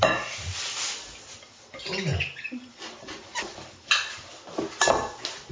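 Soaked bulgur wheat and raw seasoned ground meat being mixed together in a bowl for kibe. Irregular knocks against the bowl come with scraping and wet mixing noises, and the knocks come closer together in the second half.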